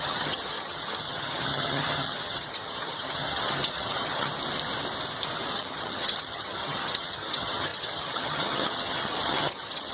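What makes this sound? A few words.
rain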